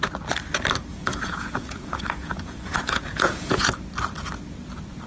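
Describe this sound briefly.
Clear plastic EarPods case being pried open and handled: a series of sharp plastic clicks, snaps and scrapes.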